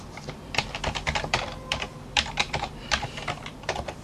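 Computer keyboard keys clicking as a password is typed: a quick, uneven run of keystrokes starting about half a second in and stopping near the end.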